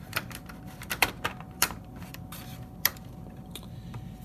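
Small, irregular plastic clicks and taps as an HO scale Bachmann SD40-2 model locomotive is turned around by hand and set back down on the track, mostly in the first three seconds.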